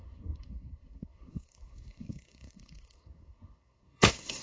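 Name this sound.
rifle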